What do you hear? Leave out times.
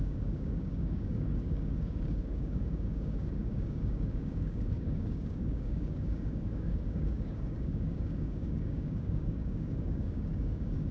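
Ryanair Boeing 737's jet engines and rolling rumble heard from inside the cabin while the airliner moves along the runway; a steady, loud, deep drone with no clear change.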